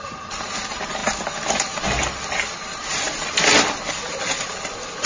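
A silicone spatula stirring and scraping thick egg-and-milk halwa around a metal pan, with a few short scrapes or knocks standing out, the loudest about three and a half seconds in.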